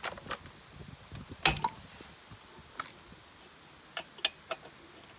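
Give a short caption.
Scattered sharp metallic clicks and clinks.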